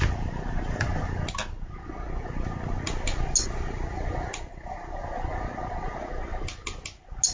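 Computer mouse clicking at irregular intervals, with a cluster of quick clicks near the end, over a steady low room hum.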